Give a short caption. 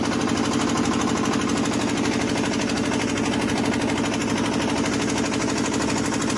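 Tour boat's engine running steadily on board, a continuous low drone.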